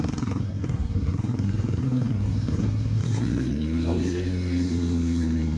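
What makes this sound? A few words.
ATV engine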